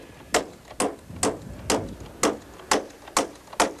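Claw hammer driving nails through a metal strip into the wooden runner of a hand-built sled. Nine steady blows, about two a second, each with a short ring.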